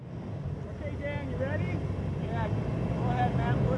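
Steady low rumble of a vehicle engine running at idle, with faint voices talking over it.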